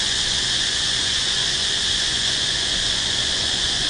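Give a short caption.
Steady insect chorus: a continuous high-pitched shrill drone from many insects in the trees.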